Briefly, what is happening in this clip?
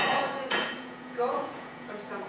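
China plates set down on a wooden dining table.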